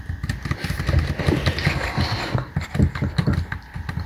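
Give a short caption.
Typing on a keyboard.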